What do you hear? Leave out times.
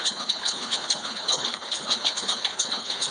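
Old Ruston Hornsby single-cylinder horizontal diesel engine running steadily under load, its flywheel and belt driving a stone atta chakki flour mill: a dense, continuous mechanical clatter.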